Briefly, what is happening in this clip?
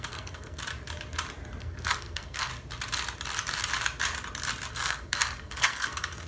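A plastic Rubik's Cube being twisted quickly by hand: a fast, irregular clatter of small clicks as the layers turn, while the same move sequence is repeated to finish the first two layers.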